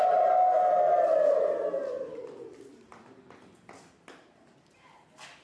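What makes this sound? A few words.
voice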